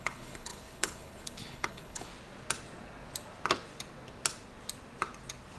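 Sharp plastic clicks of the buttons on a Nice Flor-s remote being pressed, about fifteen at uneven intervals, some in quick pairs.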